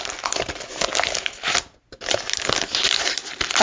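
Gift wrapping paper being torn and crumpled off a small paperback book: irregular crackling rustles and rips, with a brief pause about halfway through.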